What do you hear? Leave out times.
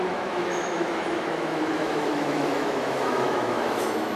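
MMZ Ezh-3 metro train running into the station platform, its traction-motor whine falling steadily in pitch as it slows over a rumble of wheels on rail.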